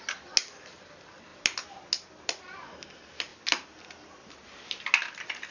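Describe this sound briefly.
Scattered sharp clinks and taps of eggs and utensils against metal cups and pots.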